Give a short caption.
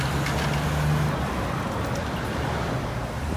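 City street traffic.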